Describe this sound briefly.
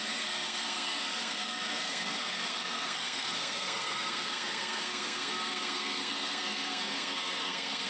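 iRobot Roomba 975 robot vacuum running steadily as it cleans a hard laminate floor: a constant motor hum with several fixed pitches over a steady hiss.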